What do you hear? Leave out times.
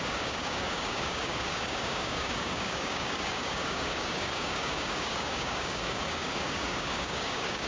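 Heavy rain pouring down steadily, an even unbroken hiss heard from under a station platform's roof canopy.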